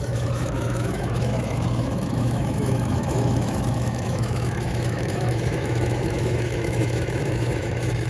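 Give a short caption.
Refrigerant recovery machine running, a steady hum with several held tones.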